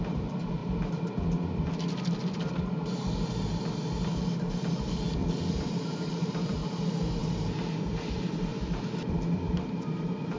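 Airbrush spraying a flat clear topcoat onto small figure parts: a hiss in bursts, loudest from about three to seven seconds in, with a brief break in the middle. A steady low motor hum runs underneath.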